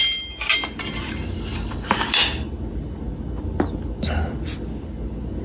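Steel blade of a British M1887 Mk3 sword bayonet being slid into its brass-mounted leather scabbard: a metallic scrape with a brief ring at the scabbard mouth, a sliding rasp, then a sharp click about two seconds in as the blade seats home, followed by a couple of light taps.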